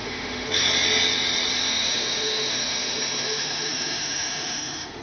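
CNC wood lathe drilling into a spinning wooden blank: about half a second in, the twist drill bites and a loud hissing cutting noise with a steady high whine sets in. It cuts off suddenly shortly before the end, leaving the machine's lower hum.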